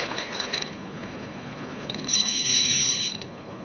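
Spinning reel whirring as line is worked in against a hooked fish: a few short whirs in the first second, then a steadier whir lasting about a second in the middle.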